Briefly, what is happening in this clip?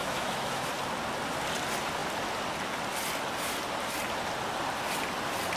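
Fast-flowing river rushing steadily over a gravel and cobble bar.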